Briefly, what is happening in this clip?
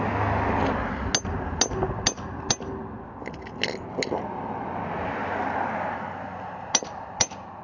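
Hammer striking the steel core of a microwave oven transformer to knock it apart and free the copper winding.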